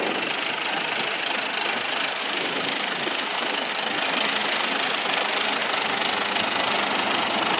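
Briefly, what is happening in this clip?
Vintage Fordson tractor's engine running steadily under load as it pulls a plough through the ground.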